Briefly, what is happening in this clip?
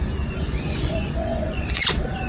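Birds chirping repeatedly in the background.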